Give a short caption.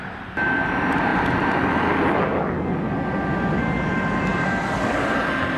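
Two-tone sirens of emergency vehicles driving past at speed, stepping back and forth between a high and a low note, over engine and tyre noise.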